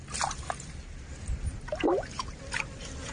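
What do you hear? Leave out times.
Small hand scoop net swept and lifted through shallow muddy stream water: a string of separate splashes and plops, with water dripping and trickling off the net.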